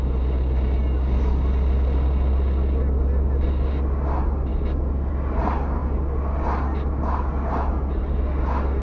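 Steady low rumble of engine and tyre noise inside a moving car's cabin, with muffled voices from about four seconds in.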